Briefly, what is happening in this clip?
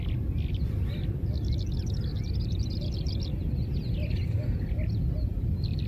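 Outdoor ambience: a low steady rumble with many birds chirping and calling throughout, in short rising and falling notes.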